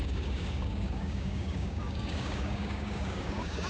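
Wind buffeting the microphone in a steady low rumble, over the soft wash of small waves on a sandy shore, with faint distant voices.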